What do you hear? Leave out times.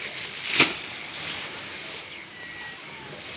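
Dry cat kibble rattling and crunching as a hand scoops and stirs it in a plastic food tray, with hungry kittens mewing.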